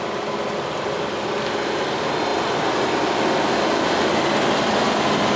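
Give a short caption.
TYM tractor's diesel engine running under load while its PTO-driven rotary cutter (bush hog) mows tall grass: a steady engine hum over the cutter's whir, swelling and fading as the tractor passes.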